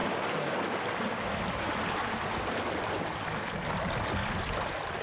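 Water rushing and splashing steadily along the hull of an RS K6 sailboat under way through light chop, with a deeper rumble joining in from about one and a half seconds in.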